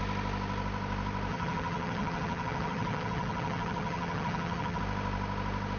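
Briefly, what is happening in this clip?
Engine of a soil-probe drilling rig running steadily at a constant speed, with a steady high whine over it.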